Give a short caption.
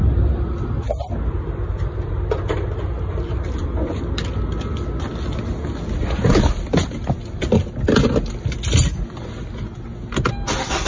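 Getting into a Hyundai car: the door and seat give several knocks and clunks.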